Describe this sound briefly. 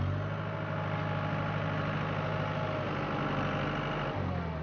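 Old Case construction tractor's engine working as it pushes into heavy brush, its pitch dropping and climbing back up several times as the load comes on and off.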